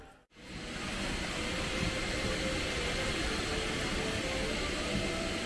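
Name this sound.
airliner cabin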